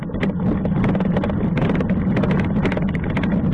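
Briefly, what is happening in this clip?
Mountain bike rolling fast over a gravel dirt road, heard through a camera mounted on the bike next to the front wheel: a loud, steady rumble with constant rattling and clicking from the bumps.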